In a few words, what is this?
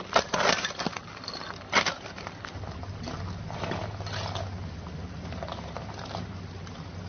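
pickup truck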